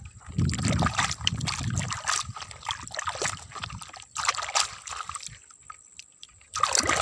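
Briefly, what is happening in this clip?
Shallow muddy water splashing and sloshing as a toy car is pushed and swirled through it by hand, in irregular bursts.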